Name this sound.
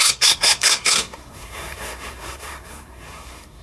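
power driver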